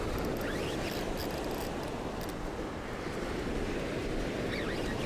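Surf breaking steadily along the beach, with wind rumbling on the microphone and a few faint short squeaks about half a second in and again near the end.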